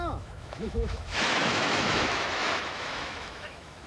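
Paraglider canopy's nylon fabric rustling in a loud whoosh as the wing is pulled up off the grass and fills with air, starting about one and a half seconds in and fading over the next second or two.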